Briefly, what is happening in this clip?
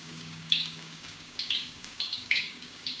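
Vegetable fritter batter frying in a wok of hot oil: a steady sizzle with frequent sharp pops and crackles of spattering oil.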